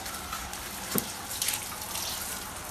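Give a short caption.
A butcher's knife slicing and scraping through a pig carcass's skin and fat in repeated rasping strokes.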